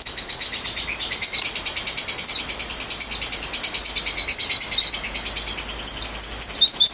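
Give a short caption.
Small birds chirping in a fast, high-pitched twitter: a continuous stream of quick falling chirps, with short lulls.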